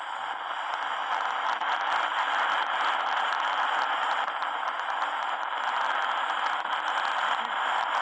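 Loud rushing noise on an old film soundtrack, with scattered crackles and clicks, slowly building. It drops out near the end, where a wailing voice begins.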